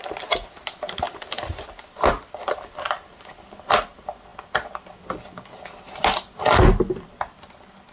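Irregular clicks, taps and crinkles of a stiff clear plastic packaging shell and sleeve being pulled off a model locomotive, with a few sharper knocks, the loudest about seven seconds in.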